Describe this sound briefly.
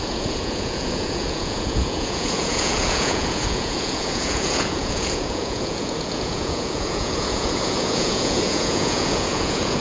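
Surf washing and breaking close to the microphone, a steady rush of seawater with wind on the microphone.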